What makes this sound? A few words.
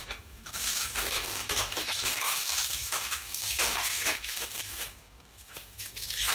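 plastic wrapping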